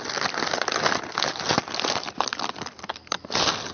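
Close, irregular crinkling and crackling with many quick clicks.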